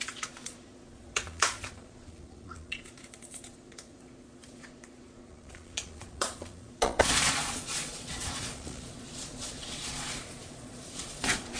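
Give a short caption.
A gloved hand kneading gyoza filling of ground meat, cabbage and shiso in a glass bowl.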